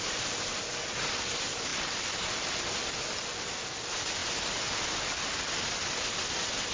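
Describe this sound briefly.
Beef steaks sizzling in oil in a grill pan, a steady hiss.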